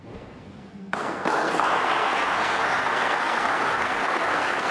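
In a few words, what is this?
audience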